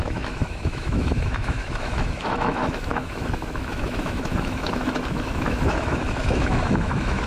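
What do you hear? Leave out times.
A bicycle rolling at speed over a rough dirt trail: tyre noise and the bike rattling over bumps, with wind rushing over the microphone.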